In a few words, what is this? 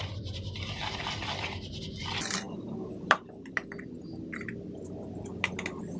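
stirring mix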